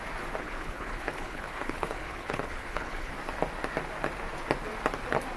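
Rain falling steadily, with many close drops striking at irregular moments as sharp ticks.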